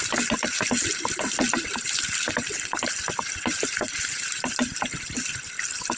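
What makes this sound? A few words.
frying onions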